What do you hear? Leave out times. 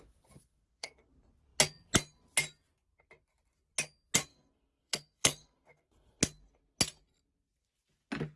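Metal handling sounds from taking apart an old rusty hand-cranked grinder.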